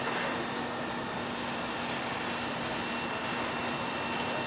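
Steady drone of heavy diesel engines running at a constant speed, with a steady hum and higher whine, from fire apparatus pumping water to a ladder's master stream. A brief high squeak about three and a half seconds in.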